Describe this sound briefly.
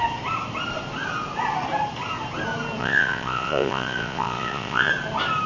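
American Bully puppies whining and whimpering: a steady string of short, high-pitched cries from more than one puppy, overlapping at different pitches.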